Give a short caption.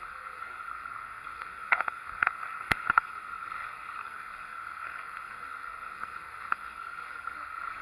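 Waterfall heard from behind its falling curtain of water: a steady, unbroken rushing noise.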